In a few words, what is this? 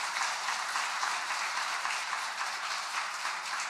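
applause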